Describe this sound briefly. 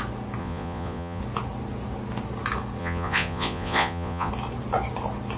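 Gold foil origami paper crinkling and crackling between the fingers as it is folded and pressed.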